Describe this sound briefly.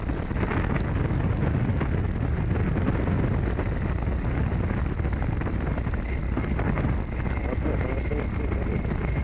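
Motorcycle engine running steadily on a ride over a cobbled road, with rumble from the tyres on the cobbles.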